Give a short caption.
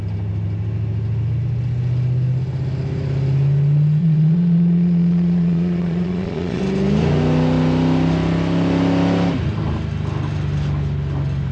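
Car engine running under load and being revved.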